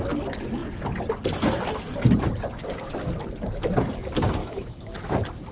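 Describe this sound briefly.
Small aluminium dinghy at rest on the water, with water lapping at the hull and irregular light knocks and clatter in the boat, and wind on the microphone.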